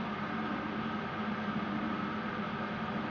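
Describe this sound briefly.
Metal lathe running steadily while its cutting tool takes a light scratch cut from the lower face of the top ring groove in an aluminium-alloy motorcycle piston. The sound is an even machine noise with a low hum and a higher whine that hold unchanged throughout.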